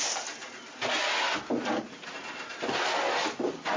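Brush sweeping wood shavings and straw bedding across the wooden floor of a rabbit pen into a dustpan, in three rough strokes of under a second each.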